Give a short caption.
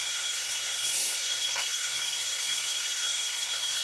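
Manual metal lathe running steadily, its spindle turning a round metal blank while the lathe tool cuts it: a continuous machine whine over a hiss.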